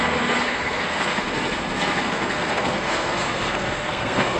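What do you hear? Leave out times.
Military helicopters running loudly.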